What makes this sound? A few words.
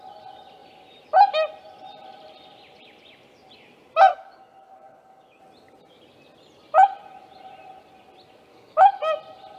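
swan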